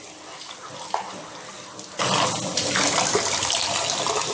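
Tap water running and splashing into a new unglazed clay pot held in a steel kitchen sink as the pot is rinsed by hand. The splashing starts suddenly about two seconds in, after a quieter stretch.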